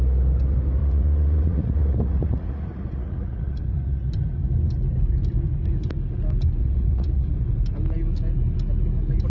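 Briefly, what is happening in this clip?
Car engine and road noise heard from inside a moving car: a steady low drone that rises and falls slightly with the drive.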